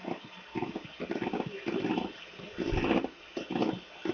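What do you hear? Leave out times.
Electric hand mixer running in a stainless steel bowl, its beaters churning chocolate ganache into whipped cream for mousse. A thin steady motor whine sits under an uneven churning sound that swells and fades.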